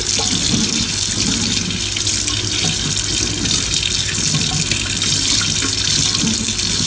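Kitchen tap running steadily into a stainless steel sink while a melamine foam magic sponge is squeezed and rinsed under the stream.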